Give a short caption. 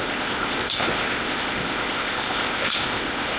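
Steady rushing of a nearby stream.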